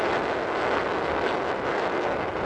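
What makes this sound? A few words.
surf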